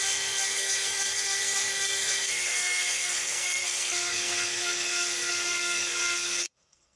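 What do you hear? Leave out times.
Small handheld power tool running and working PVC.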